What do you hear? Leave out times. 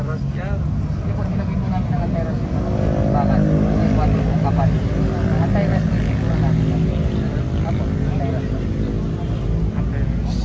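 A motor vehicle's engine running close by.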